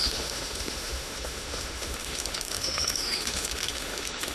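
Battered chicken drumstick deep-frying in well-heated sunflower oil: a steady, dense crackling sizzle as the oil bubbles vigorously around the piece.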